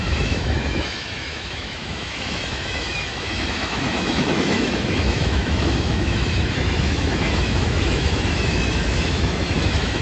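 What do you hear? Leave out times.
Florida East Coast Railway freight train's hopper cars rolling past close by.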